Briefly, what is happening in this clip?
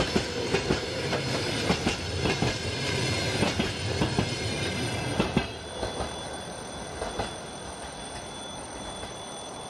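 Passenger train coaches rolling past at speed, their wheels clattering and rumbling over the rails.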